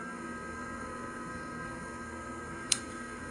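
Steady electrical hum with several thin, high, steady tones running underneath. A single short click comes about two and a half seconds in.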